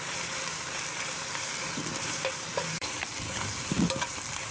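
Sliced onions, shallots and ginger-garlic paste sizzling in hot oil in a black wok, stirred with a slotted metal spoon that clicks and scrapes against the pan a few times.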